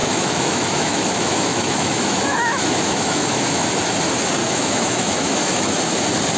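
Swollen mountain stream rushing over rocks in a steady torrent, running high and strong after heavy rains.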